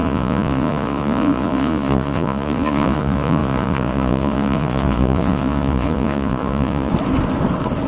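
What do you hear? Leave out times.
Bicycle rolling over a rough, rutted dirt road, heard through an action camera riding on the bike: a steady noisy rattle of tyres and frame over the bumps, full of small knocks.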